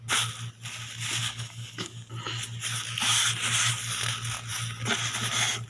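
Tissue paper crinkling and rustling as it is crumpled and handled in the hands, in irregular crackles with a couple of sharper snaps. A steady low hum runs underneath.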